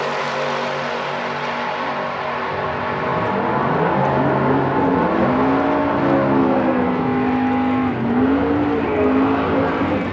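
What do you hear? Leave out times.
Drag car's engine idling at the starting line with a steady low rumble.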